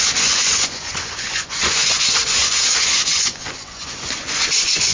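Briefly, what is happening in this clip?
Folded kitchen towel damp with lighter fluid rubbed quickly back and forth over the printed cardboard of an old toy box, a scrubbing hiss of rapid strokes that scrubs off old sellotape glue residue.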